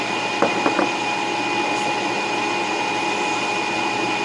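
A steady mechanical hum with a constant high whine in it; about half a second in, a sharp knock, followed by two lighter knocks.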